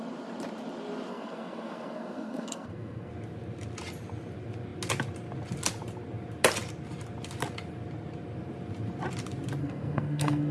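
Soft rubbing as a roll of Kapton tape is passed around a wire bundle held in a bench vise. Then come about six irregular light clicks and taps as the wires are twisted together by hand into a concentric harness.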